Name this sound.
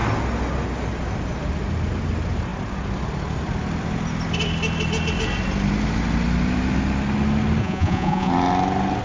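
car engine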